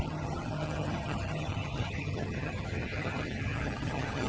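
Steady low rumble of the Nilgiri Mountain Railway train running along the track, heard from an open carriage window.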